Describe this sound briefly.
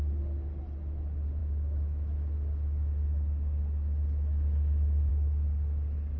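Steady deep rumble of outdoor city ambience.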